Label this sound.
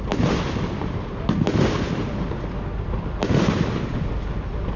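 fireworks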